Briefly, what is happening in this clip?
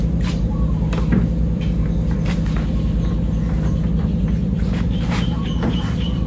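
A surfboard is set into a scooter's metal side surf rack, with a series of light knocks and taps as it meets the rack tubes, over a steady low mechanical hum from an unseen machine.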